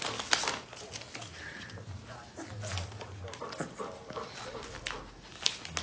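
Newspaper rustling and crinkling under a puppy's paws as it steps about and noses a crinkly gift bow, with scattered light clicks and taps.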